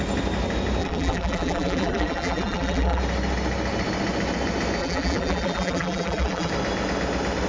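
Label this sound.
washing machine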